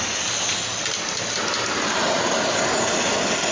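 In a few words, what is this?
sizzling food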